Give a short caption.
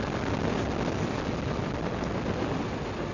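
Lotus Elise S1 111S's 1.8 Rover K-series VVC engine heard from inside the open cabin at track speed, under heavy wind and road noise. The engine note rises in pitch under acceleration and drops away several times as the driver lifts and changes gear.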